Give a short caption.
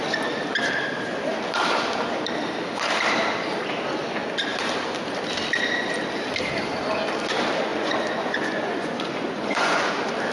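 A badminton rally.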